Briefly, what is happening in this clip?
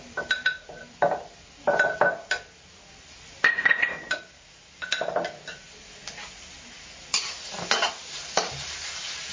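Stir-frying in a wok: a metal spatula scrapes and clatters against the pan in quick strokes over sizzling oil.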